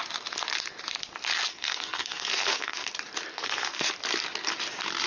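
Foil wrapper of a Pokémon trading-card booster pack crinkling and tearing as it is ripped open by hand, a dense run of sharp crackles.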